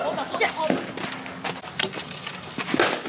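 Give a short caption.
Players' voices calling out and shouting in short bursts across an open yard during a wiffle ball game, with several sharp knocks scattered between them.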